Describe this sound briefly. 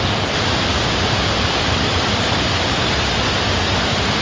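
Steady rushing of water falling from a cave roof into a pool, an even hiss with no breaks.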